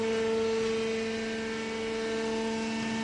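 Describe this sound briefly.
Hydraulic cardboard baler running: its electric motor and hydraulic pump give a steady hum with a whine.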